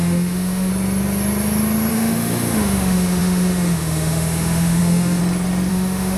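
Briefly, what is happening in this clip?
1999 Ford F-250's 7.3-litre turbo-diesel V8 accelerating, heard from inside the cab.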